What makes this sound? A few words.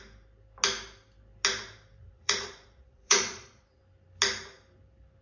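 knife on plate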